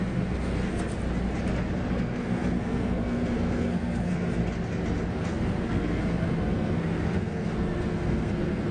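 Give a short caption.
Scania K280UB bus's 9.3-litre five-cylinder DC9 diesel running under way, heard from inside the cabin along with steady road noise. The engine note holds steady and shifts a little in pitch a few times as the bus drives on.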